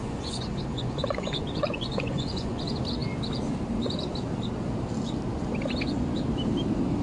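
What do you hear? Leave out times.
Birds calling at a pond: many short high chirps throughout.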